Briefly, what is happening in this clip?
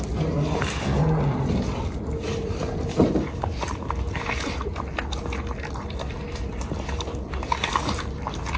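A big cat chewing and gnawing raw wild boar meat on the bone.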